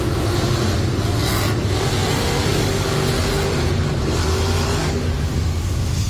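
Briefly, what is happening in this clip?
Monster truck engines, supercharged V8s, running and revving.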